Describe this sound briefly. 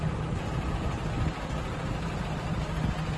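Freightliner M2 106 medium-duty truck's engine idling steadily, a low even rumble.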